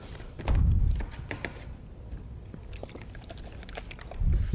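Thin wooden strips being handled on a workbench: a few light clicks and knocks as they are shifted and pressed down onto a damp cloth, with a couple of soft thumps about a second in and near the end.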